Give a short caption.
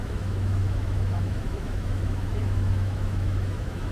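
City street traffic: motor vehicles running with a steady low rumble.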